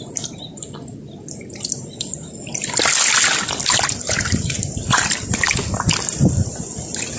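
Fish splashing in a shallow pit of muddy water: quiet at first, then a loud splash about two and a half seconds in, followed by several shorter separate splashes.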